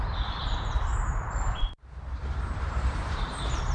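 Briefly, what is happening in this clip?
Outdoor woodland ambience: a steady low rumble of wind on the microphone with small birds chirping and twittering.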